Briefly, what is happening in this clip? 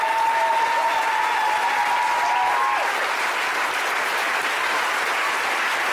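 A theatre audience applauding loudly and steadily, with voices cheering over the clapping.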